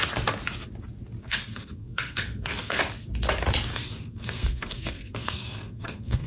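A square sheet of paper being folded along its diagonal and creased by hand: light rustling and crinkling with short crackles, the sharpest one about a second in.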